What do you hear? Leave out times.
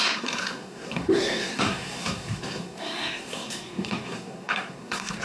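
Acorns and acorn caps knocking and clattering on a wooden tabletop: sharp knocks at irregular intervals.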